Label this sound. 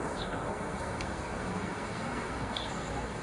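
ambience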